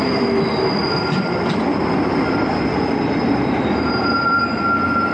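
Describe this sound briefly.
Electric train running along station tracks.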